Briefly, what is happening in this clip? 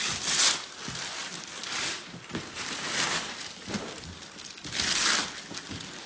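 Wrapping paper being ripped off a large cardboard box in a series of tearing rips.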